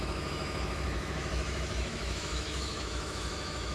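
Air compressor running steadily with a low pulsing drone, under the broad hiss of a DIY sandblasting box in use.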